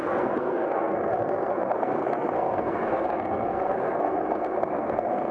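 Skateboard wheels rolling fast on asphalt: a loud, steady rumble and hiss of road noise.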